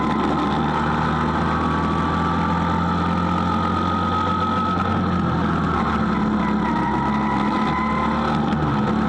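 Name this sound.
kart engine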